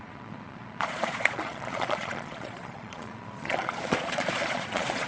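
Water splashing and sloshing in two bursts, the first about half a second in and the second near the end.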